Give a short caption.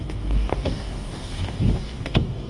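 Low rumble and wet hiss inside a car's cabin in the rain, with scattered sharp clicks and knocks.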